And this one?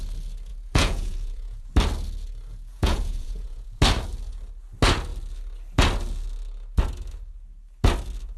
Made this sound only using my hands to bang the downstairs window at a bookstore called Nerman's Books and Collectibles on Osborne Street.